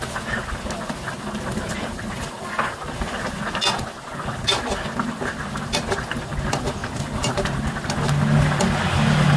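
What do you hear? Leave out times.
Chicken soup simmering in a metal pan with a soft bubbling patter.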